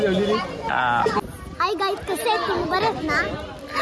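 Children's voices talking and calling out, with a loud high-pitched call about a second in.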